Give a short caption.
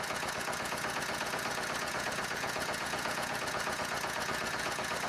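Small single-cylinder engine of a homemade tractor running steadily at idle, with an even, rapid firing beat.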